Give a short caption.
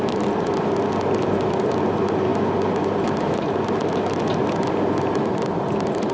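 Steady running noise of a vehicle under way, with a few faint steady tones and scattered light clicks.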